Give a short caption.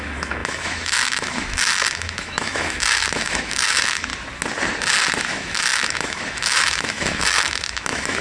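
Fireworks display.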